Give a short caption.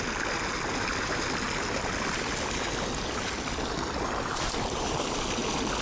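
Steady splashing rush of water from a pipe spraying a jet of lake water up into the air and back onto the surface.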